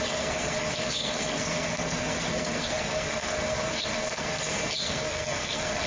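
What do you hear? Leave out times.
Short, high chip calls of small songbirds, scattered irregularly, over a steady faint hum.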